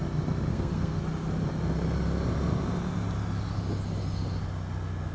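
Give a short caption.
Triumph Street Twin 900's 900 cc parallel-twin engine running at a steady cruise, heard from the rider's seat with wind rush over it.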